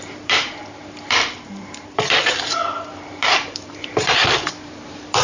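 Metal spoon stirring thick puréed lentil soup in a stainless steel pot, knocking and scraping against the pot's side about once a second, six times in all.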